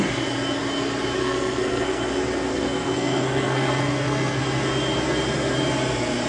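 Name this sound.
vacuum cleaner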